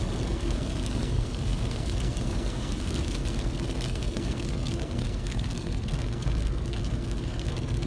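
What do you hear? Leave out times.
A car driving in rain: a steady low rumble of engine and road with an even hiss of rain and wet tyres.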